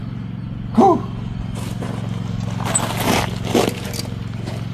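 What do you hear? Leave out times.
A steady low mechanical hum.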